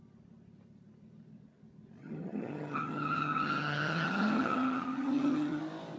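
Datsun S30 Z hill-climb car with an RB20DET turbo straight-six, holding steady revs on the start line and then launching hard about two and a half seconds in. The revs climb with the tyres squealing, then fall sharply at a gear change near the end before climbing again.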